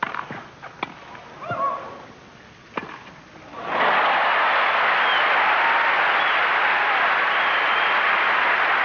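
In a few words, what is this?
tennis crowd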